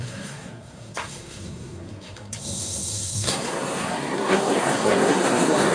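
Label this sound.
torch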